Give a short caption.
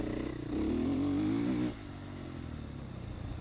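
Husqvarna FE450's single-cylinder four-stroke enduro engine being ridden, its pitch rising and falling as the throttle is opened and closed again and again.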